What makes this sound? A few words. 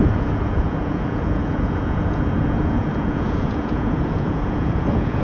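fish splashing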